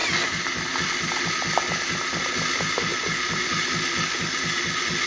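Jura E8 super-automatic espresso machine frothing milk and dispensing milk foam, its milk system running with a fast, even mechanical pulsing.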